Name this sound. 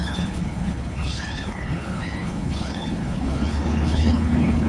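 magpie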